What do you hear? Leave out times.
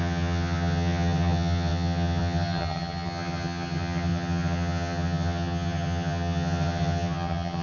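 Land Rover Discovery 2's Td5 five-cylinder turbodiesel engine running steadily under load, climbing a rough track in low gear and heard from inside the cab.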